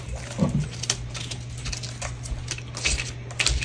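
Paper and a flexible plastic stencil rustling and rubbing under hands pressing them flat, with a few soft taps near the end, over a steady low electrical hum.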